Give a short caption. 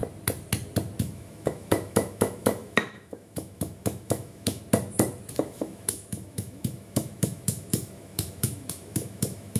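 Garlic cloves being pounded with a stone pestle in a flat stone mortar (Indonesian cobek and ulekan).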